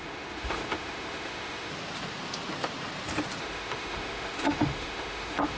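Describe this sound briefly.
Large chef's knife chopping on a wooden board. Evenly spaced knocks mincing garlic give way to a few single strokes.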